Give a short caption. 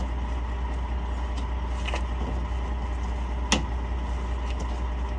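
Steady idling drone of a heavy truck's diesel, the road train's Detroit Series 60 14-litre, with a few short knocks as a bent rubber mud flap is handled.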